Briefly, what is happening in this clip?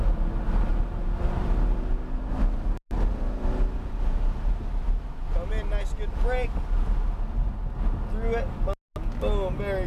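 Lamborghini Huracán LP610-4's 5.2-litre V10 heard from inside the cabin as the car accelerates on track.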